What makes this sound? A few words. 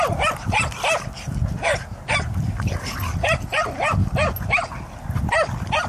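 dog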